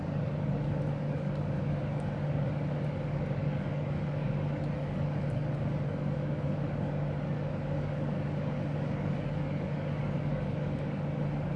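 A steady mechanical hum, unchanging throughout, with a few faint clicks.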